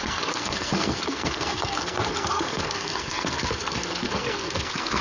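Water trickling and splashing over rocks: a steady running hiss with many small, irregular splashes and drips.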